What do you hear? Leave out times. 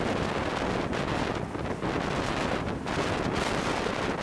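Gale-force wind of about 60–70 mph buffeting the microphone in loud, rapid gusts, over the rush of storm-surge waves breaking around the pier.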